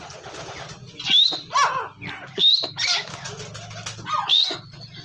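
Young grey francolin giving short, sharply rising chirping calls, three loud ones about a second and a half apart, with fainter chirps between.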